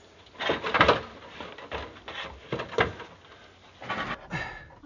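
Several knocks and creaks of a heavy log rafter being shifted into place on a timber post frame, about a second apart, with low grunts of effort.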